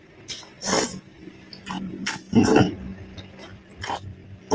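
Close-miked slurping of noodles and wet chewing of a mouthful, in a string of short bursts about every half second to second.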